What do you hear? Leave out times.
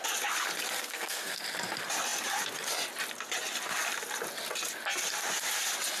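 Raw buffalo meat being mixed by hand in an aluminium pot: irregular wet squelching with small clicks and knocks.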